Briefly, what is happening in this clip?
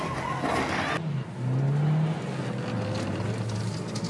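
Broad outdoor noise with a few knocks.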